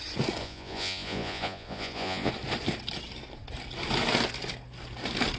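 A bag of costume jewelry (bead and pearl necklaces, metal bangles) being tipped out of a paper gift bag: a busy run of small clicks, jingles and rattles as the pieces tumble onto a ribbed metal floor, with rustling of the paper bag.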